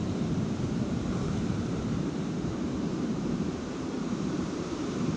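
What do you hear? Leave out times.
Ocean surf breaking on a sandy beach: a continuous wash that swells and eases with each wave.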